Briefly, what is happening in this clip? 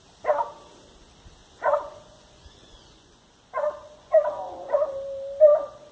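Hunting dog barking in the brush: two single barks.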